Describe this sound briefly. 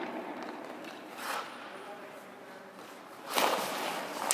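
Hockey goalie skates scraping and carving the ice in repeated bursts during crease movement, several of them starting with a thud as the goalie's leg pads drop onto the ice.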